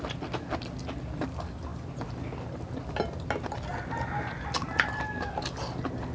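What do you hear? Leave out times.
Close-miked chewing and mouth smacking of people eating pork steak and rice by hand, heard as many short wet clicks scattered irregularly.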